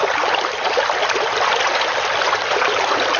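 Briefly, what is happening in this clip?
Shallow stream running over rocks: a steady rushing and trickling of water.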